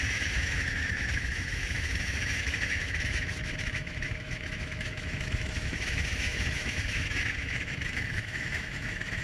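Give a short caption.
Jet boat running at speed on a river.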